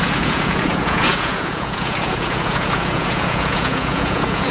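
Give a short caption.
Motorised drum concrete mixer's engine running steadily.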